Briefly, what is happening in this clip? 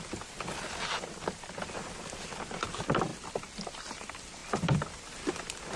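Scattered rustling and crackling of dry leaves and a plastic tarp as a person crawls on the leaf-strewn ground into a low shelter.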